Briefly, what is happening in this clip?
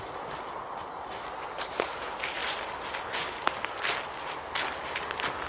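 Footsteps crunching and rustling through a thick layer of dry fallen leaves, in an irregular walking rhythm with sharp crackles among the steps.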